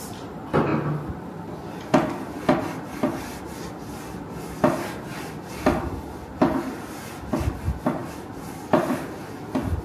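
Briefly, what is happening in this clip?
Wooden dining chairs being handled and wiped down: irregular short wooden knocks and bumps, about a dozen in all, with cloth rubbing over the seats and rattan backs.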